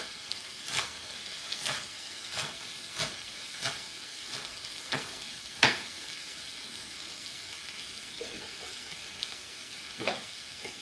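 Tofu and mushrooms searing in hot oil in a wok, a faint steady sizzle. A utensil stirring them knocks against the wok in strokes about every two-thirds of a second, ending in a sharp clack about five and a half seconds in, then once more near the end.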